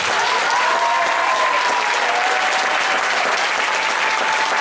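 Audience applauding at the end of the performance, steady dense clapping, with a few long high calls from the crowd held above it in the first half.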